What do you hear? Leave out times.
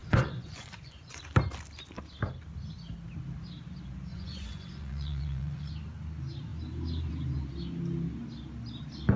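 A basketball thudding several times at uneven intervals.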